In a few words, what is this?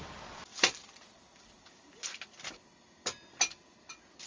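clicks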